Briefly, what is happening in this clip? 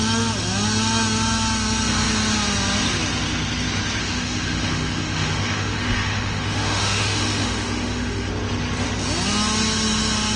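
Stihl chainsaw revving up into cuts through conifer wood several times, dropping back between cuts, over a steady low drone.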